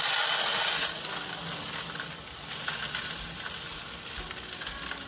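Small coloured aquarium gravel poured from a plastic bag into a glass tank, pattering and rattling onto the bottom. The stones hit loudly for about the first second, then trickle more quietly.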